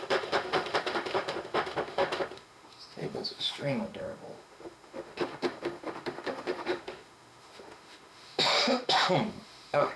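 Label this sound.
cough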